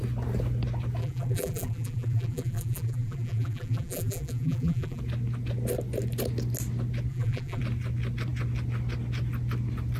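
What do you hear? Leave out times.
Guinea pig eating watermelon: rapid, crisp chewing clicks throughout.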